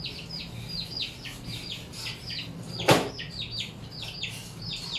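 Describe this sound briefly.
Birds chirping continuously with quick, repeated calls.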